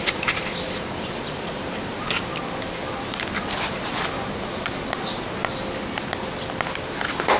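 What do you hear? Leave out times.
A paper pop-up card being handled: soft rustles of stiff card stock and scattered light clicks and taps.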